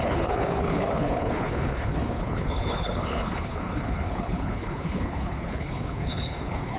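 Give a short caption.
City road traffic: a steady rumble of engines and tyres.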